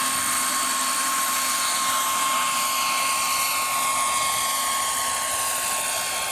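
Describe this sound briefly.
Model turbine engine of a radio-controlled scale Sikorsky S-64 Skycrane helicopter running with a steady high-pitched whine.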